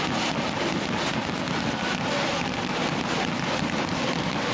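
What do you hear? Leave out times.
Stadium crowd din with a dense, continuous crackle of firecrackers going off in the stands.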